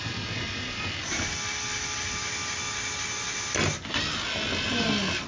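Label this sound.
robot motor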